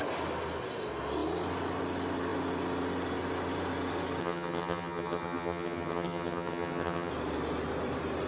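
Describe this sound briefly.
Heavy truck engine running steadily.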